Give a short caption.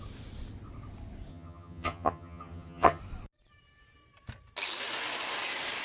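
A few light knocks as a steel blade is handled on a wooden plank.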